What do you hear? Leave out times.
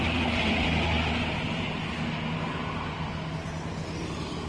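Heavy diesel cargo truck passing close on the highway.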